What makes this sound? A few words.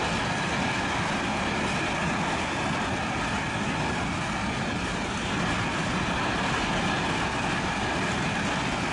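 freight train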